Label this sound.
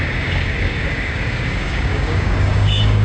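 vehicle engine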